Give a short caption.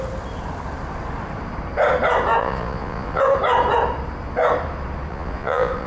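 Rain falling on water and surfaces as a steady hiss.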